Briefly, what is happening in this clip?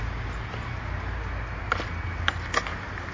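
Skateboards on concrete: wheels rolling and decks clacking and knocking.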